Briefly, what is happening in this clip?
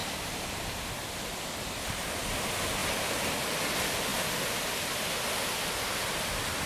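Ocean surf breaking and washing up a sandy beach, a steady loud rush.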